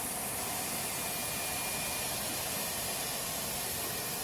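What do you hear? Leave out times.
Rubber microwave vulcanization production line running: a steady rushing hum of its oven blowers and drive motors, with faint high steady whines.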